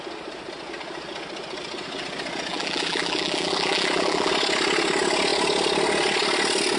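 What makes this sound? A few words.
diesel locomotive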